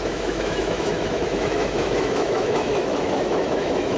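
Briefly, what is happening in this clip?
Lead EMD F-unit diesel locomotive's horn sounding the grade-crossing signal.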